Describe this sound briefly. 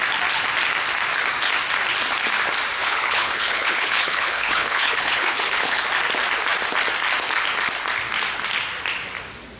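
Concert audience applauding.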